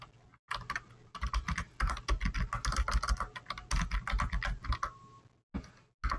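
Computer keyboard typing: a quick run of keystrokes, then a few separate key presses near the end.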